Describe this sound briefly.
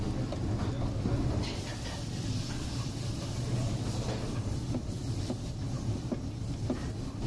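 Penne in red sauce sizzling in a pan over a steady low kitchen rumble, with scattered light clinks of a spoon against the pan.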